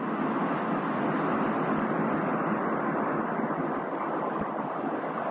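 Steady, even rushing noise of jet aircraft, with no voices in it.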